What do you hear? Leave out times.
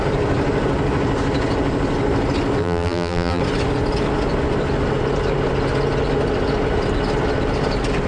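Semi truck's diesel engine running steadily under way, heard from inside the cab: a low drone with a held hum, mixed with road noise.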